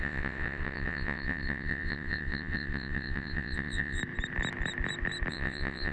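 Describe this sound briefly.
No-input mixing desk feedback: a steady high tone over low drones, chopped into a fast pulsing buzz.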